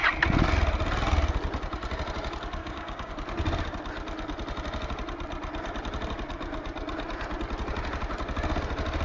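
Bajaj Pulsar 220 motorcycle's single-cylinder engine running steadily at a low, pulsing note, swelling briefly about half a second in. The engine is noisier than it should be, which the rider puts down to a worn cam chain and rocker arms.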